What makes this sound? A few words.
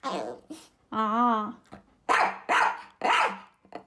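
dog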